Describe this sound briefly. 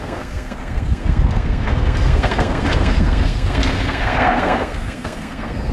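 Wind buffeting the microphone of a camera on a mountain bike riding down a dirt trail, with clicks, knocks and rattles from the bike over rough ground.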